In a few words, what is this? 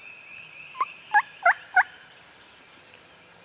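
turkey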